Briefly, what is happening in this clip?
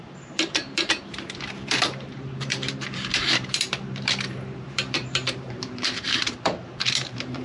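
Ratchet of a click-type torque wrench clicking in quick bursts as it tightens exhaust manifold nuts to a set 23 ft-lb, with a faint steady hum underneath.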